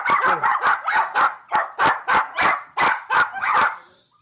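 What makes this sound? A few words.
dog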